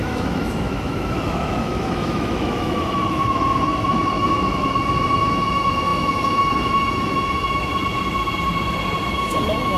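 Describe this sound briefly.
Gautrain electric train pulling into an underground station. Its motor whine falls in pitch as it slows.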